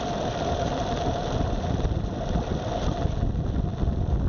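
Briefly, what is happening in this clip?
Live steam model boat under way: its small steam engine runs with a fast, even beat, mixed with water washing along the hull.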